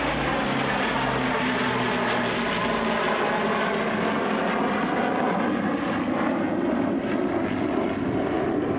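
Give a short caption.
Avro Lancaster, with its four Rolls-Royce Merlin piston engines, and Tornado GR4 jet flying past together in formation: a loud, steady engine drone whose pitches slowly drift as the aircraft pass.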